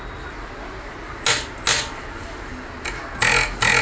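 Steel ruler held down on a table edge, its free end flicked four times: two short sharp snaps about half a second apart, then two longer twangs that ring briefly.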